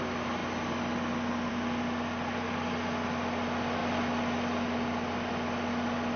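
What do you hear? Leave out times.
EMD GP40PH-2B diesel locomotive coming to a stop.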